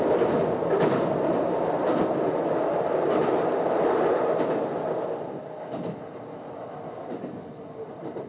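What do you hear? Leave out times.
Kintetsu 1259 series electric train (Hitachi GTO-VVVF control) running.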